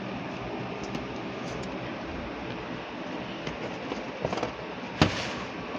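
Plastic VHS cassette cases being handled: a few light clicks about three and a half to four and a half seconds in and a sharper clack about five seconds in, over a steady background hiss.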